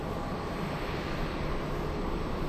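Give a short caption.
Airbus A330 twin-jet engines at taxi power, a steady rushing hum with a thin, constant whine, as the airliner rolls slowly past.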